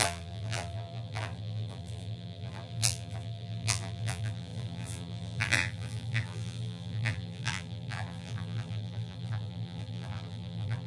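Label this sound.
air conditioner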